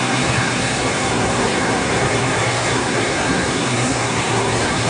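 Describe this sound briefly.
Milltronics VM24 CNC vertical machining center running a bolt-hole pattern program over a steady machine hum.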